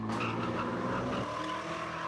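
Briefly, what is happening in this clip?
Drift cars' engines revving hard, the pitch climbing and dropping again and again, over steady tyre squeal as the cars slide sideways through the corners.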